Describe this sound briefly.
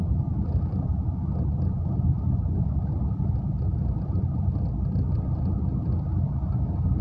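Car driving on a rough gravel road, heard inside the cabin: a steady low rumble of tyres and engine.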